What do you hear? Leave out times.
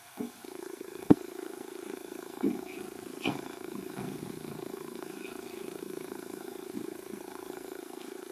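Light clicks and knocks of wooden joint pieces being handled and fitted together by hand.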